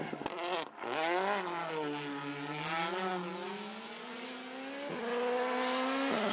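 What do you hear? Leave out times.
Ford Puma Rally1 rally car's 1.6-litre turbocharged four-cylinder engine driven hard through a run of corners. The pitch climbs through the gears and drops off on braking, over and over, with brief cuts in the sound between.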